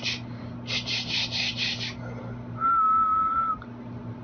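Two runs of quick rhythmic scratching strokes, about six a second, then a person whistling one steady note for about a second at the puppies, the loudest sound here.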